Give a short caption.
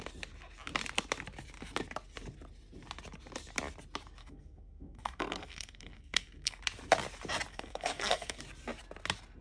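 Inflated latex modelling balloons being twisted and handled by hand: the rubber rubs and squeaks in a dense, irregular run of crackles.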